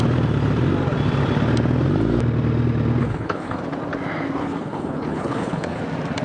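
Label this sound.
motorcycle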